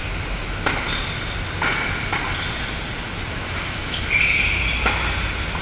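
Tennis balls struck by rackets in a doubles rally on an indoor hard court: several sharp pops about a second apart, echoing in the large hall. Between the hits, high squeaks of shoes on the court, the longest a little past the middle.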